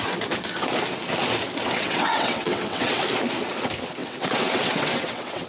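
Rustling of a large woven bulk bag of rubbish and its rope as it is handled and lowered, with a few knocks, the sharpest about halfway through.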